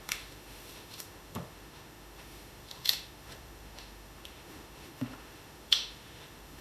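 Scattered sharp clicks and crackles of steamed prawns being peeled by hand and eaten, about half a dozen in all, the loudest about three and six seconds in.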